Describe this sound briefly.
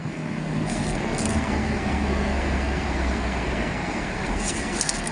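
Small engine of a red three-wheeled mototaxi running steadily with a low hum, under a few light crackles.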